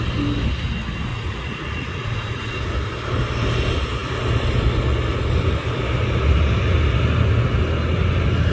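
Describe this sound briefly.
Business jet turbofan engines running while the jet taxis on the ramp: a steady high whine over a low rumble.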